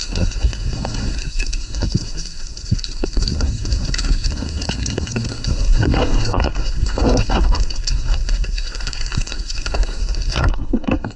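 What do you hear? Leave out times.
Underwater sound of water moving around a diver's camera.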